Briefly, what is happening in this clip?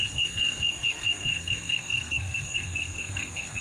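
A wild animal calling.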